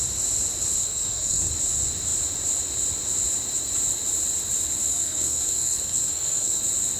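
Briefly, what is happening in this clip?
Steady high-pitched insect chorus, trilling without a break at two even pitches.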